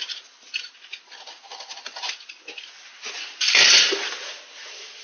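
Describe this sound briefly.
Utility knife slicing off excess upholstery material along a stapled edge, in short runs of quiet, scratchy cutting strokes.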